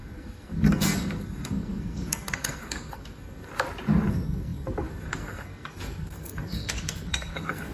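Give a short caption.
Steel roller chain being fed by hand onto the sprockets of a Scott Bonnar Supercut Model 17 reel mower's drive, its links clinking and rattling in short bursts.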